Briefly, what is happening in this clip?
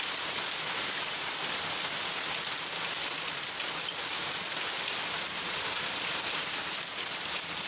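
Heavy rain mixed with hail pouring down steadily onto lake water and a wooden deck in a windy summer storm, a loud, even hiss.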